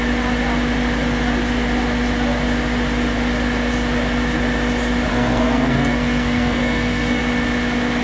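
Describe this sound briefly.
Fire-service vehicle engine running steadily, a constant mechanical drone with an even hum, as it powers the aerial platform at a chimney fire.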